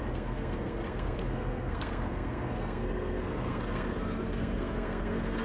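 Boat engine running steadily with an even low hum, with a few faint short clicks over it.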